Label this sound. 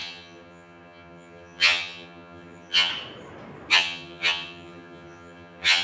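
parakeet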